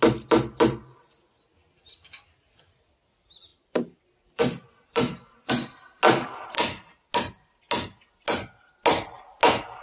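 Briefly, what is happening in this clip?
Repeated blows of a hand tool on a peeled pine log rafter.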